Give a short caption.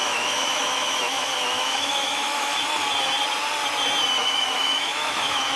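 Worx 14-inch battery chainsaw cutting through a log at full speed under heavy pressure. Its motor whine holds steady, dipping only slightly in pitch, and it keeps cutting without stalling.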